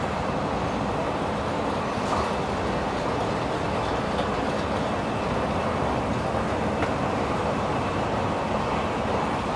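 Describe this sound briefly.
Metro station escalator running: a steady mechanical rumble from its moving steps and drive, with a faint steady high whine over it.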